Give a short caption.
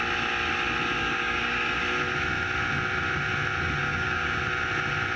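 Onboard sound of an open-cockpit prototype racing car at race pace, its engine pulling hard with the pitch repeatedly climbing and falling as it runs through the gears.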